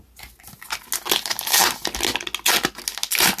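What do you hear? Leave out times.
Foil Panini FIFA 365 card packet being torn open and peeled back by hand.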